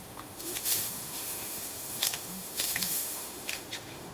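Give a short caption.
Giant panda biting and chewing bamboo stalks, with irregular sharp cracks and crunches as the bamboo splits, a few of them much louder than the rest.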